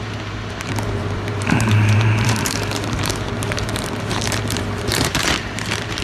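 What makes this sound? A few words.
card pack wrapper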